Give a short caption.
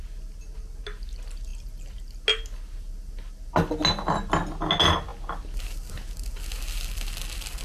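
Ceramic clinks as the lid of an earthenware pot and a small cup are handled.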